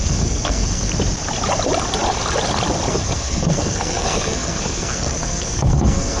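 Wind rumbling on the microphone on open water, with scattered faint clicks and a few louder thumps about five and a half seconds in.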